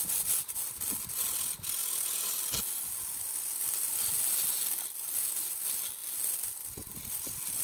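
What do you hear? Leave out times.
Turning tool cutting a spinning segmented wood vase on a wood lathe: a loud, rough scraping cut with a hiss of flying shavings.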